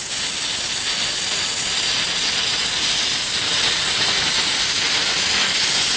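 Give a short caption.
Stick-welding arc crackling and hissing as a bead is laid on a steel bar, fed by a homemade single-transistor inverter welder.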